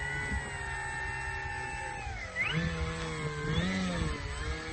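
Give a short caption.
Electric motor and propeller of a radio-controlled Carbon Cub model plane taxiing on grass.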